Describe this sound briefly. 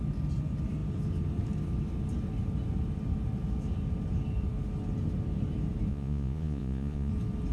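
Cabin noise of an Airbus A320-232 taxiing on its IAE V2500 engines at low power: a steady low rumble with a thin steady whine over it.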